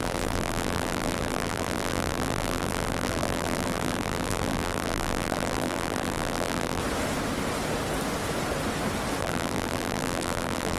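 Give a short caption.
Steady rain falling: a dense, even hiss with now and then a single louder drop standing out.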